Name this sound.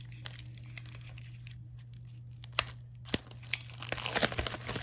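plastic wrap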